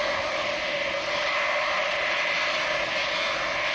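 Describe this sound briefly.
Boeing 707-331B(KC) tanker's four Pratt & Whitney JT3D turbofans at taxi power, a steady rushing sound with a high whine on top.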